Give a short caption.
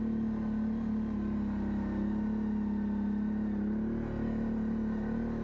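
ATV engine running at a steady speed, a continuous even drone that holds nearly the same pitch throughout with only slight rises and dips.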